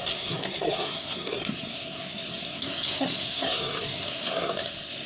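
Soaked basmati rice tipped from a bowl into a pressure cooker of hot masala, against a quiet sizzle, with a few light taps and scrapes of the bowl and wooden spoon against the pot.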